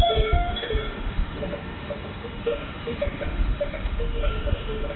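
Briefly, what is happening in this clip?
Many cowbells on a herd of cows clanking irregularly and overlapping, with short ringing, gong-like notes.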